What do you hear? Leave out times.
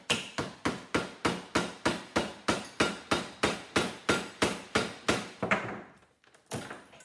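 Hammer blows on a flathead screwdriver driven in under an aluminum heat sink on a rubber-filled circuit board.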